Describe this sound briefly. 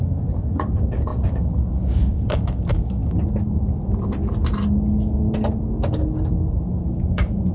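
Light clicks and rattles of wires and crimped ring terminals being handled and fitted by hand, irregular and scattered, over a steady low background rumble.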